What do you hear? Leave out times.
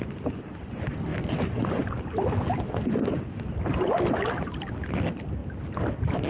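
Fine nylon fishing net being pulled by hand into a boat, with water dripping and sloshing off it and the net rustling against the hull, in irregular bursts.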